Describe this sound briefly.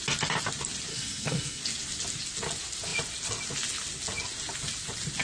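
Chopped green onion sizzling in hot chili oil in a frying pan as it is stir-fried, with a spatula scraping and knocking against the pan.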